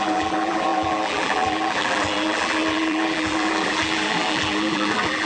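BMW E30 engine held at high revs through a burnout, its rear tyres spinning and squealing on the asphalt. The engine note holds steady, wavers in the middle, then steadies again near the end.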